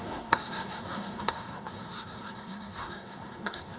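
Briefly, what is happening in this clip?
Chalk writing on a chalkboard: sharp taps as the chalk meets the board, with scratchy strokes between them, in clusters as each word is written. A steady low electrical hum runs underneath.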